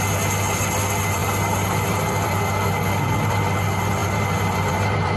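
Myford ML-7 metal lathe running at a steady speed, its electric motor and belt drive giving an even hum as the chuck turns, during a light hand-fed finishing cut on a steel shaft.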